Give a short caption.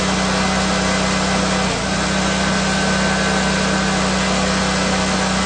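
Gas pressure washer engine running steadily under load.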